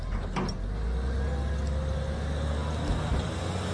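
Wheel loader with a snow-plow blade driving, its diesel engine running with a low steady drone.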